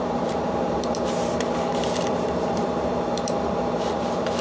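A computer mouse button clicking several times, light sharp clicks with some in quick pairs, over a steady low electrical hum.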